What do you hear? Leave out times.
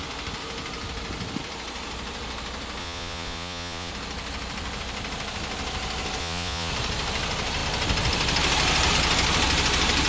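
MAN TGS 18.480 truck's six-cylinder diesel engine idling steadily.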